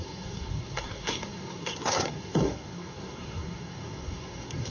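Knocks and clinks of hand tools and metal air-line fittings being handled and set down on a truck bed, with two louder knocks about two seconds in, over a faint steady hum.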